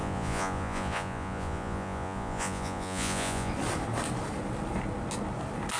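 Plastic wrapping crinkling and rustling as it is pulled off a folded baby stroller, with sharp clicks and knocks from the stroller's frame; the loudest knock comes about five and a half seconds in, as the stroller is lifted and turned over. A steady background hiss runs underneath.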